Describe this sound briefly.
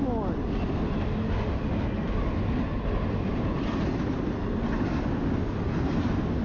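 Double-stack intermodal freight cars rolling past at speed: a steady rumble and rattle of steel wheels on rail, with repeated clicks over the rail joints.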